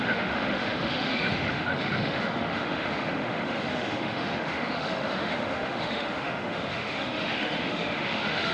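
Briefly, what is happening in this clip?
Pacific Ocean surf washing onto a sandy beach, a steady wash of noise.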